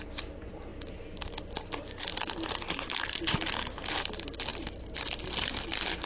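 Foil trading-card pack wrapper being torn open and crinkled by hand. The crackling starts about two seconds in, with a sharp snap of foil near the middle, and a second run of crinkling comes as the cards are pulled out of the wrapper.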